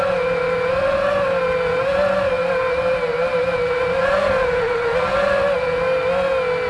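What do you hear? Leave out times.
Electric motors and propellers of an iFlight Nazgul FPV quadcopter whining, heard through the action camera mounted on it, the pitch wavering up and down with the throttle.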